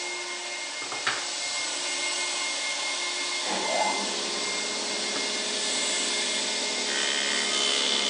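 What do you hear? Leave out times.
Combination planer-thicknesser running with its dust extractor, a steady machine hum and rushing air, as maple boards are fed through the cutter block; the sound thickens during the cutting passes.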